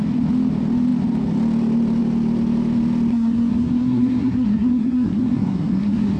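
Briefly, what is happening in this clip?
Small single-cylinder racing kart engine heard from on board, running hard and steady at racing speed. Its pitch rises and dips slightly as the throttle changes.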